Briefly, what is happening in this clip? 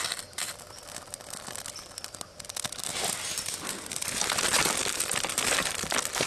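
Fire lighting with a ferro rod over birch bark: a long run of rapid, even scraping strokes.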